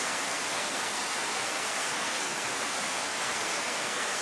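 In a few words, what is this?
outdoor ambience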